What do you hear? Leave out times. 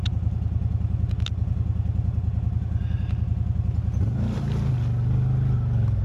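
CFMOTO ZForce 950 HO side-by-side's V-twin engine running steadily while driving on a trail.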